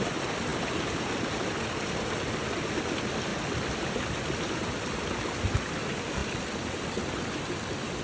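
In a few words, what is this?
creek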